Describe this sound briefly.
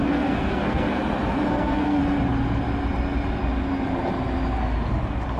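Multirotor drone's motors and propellers humming, the pitch holding steady.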